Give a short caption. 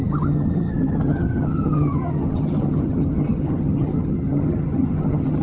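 Roller coaster ride heard from the front row: wind buffets the camera microphone as the train runs along the track.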